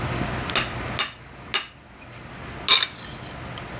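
A metal spoon clinking against a dish as food is scooped up: four sharp clinks about half a second apart, the last one doubled.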